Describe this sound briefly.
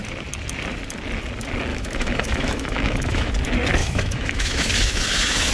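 Mountain bike descending a dirt trail close to the microphone: tyres rumbling and crackling over the ground, with many sharp rattles and clicks from the bike.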